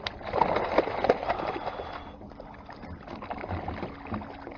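A shot cownose ray thrashing at the surface beside the boat, splashing the water hard for the first two seconds or so, then splashing more lightly.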